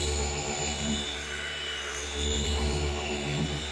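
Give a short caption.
Flex FX3331 24V cordless gear-driven orbital polisher running with its foam pad working polish into car paint.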